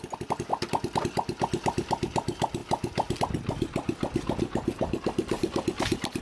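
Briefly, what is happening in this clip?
Honda Super Cub 50's small four-stroke single starting with its muffler removed.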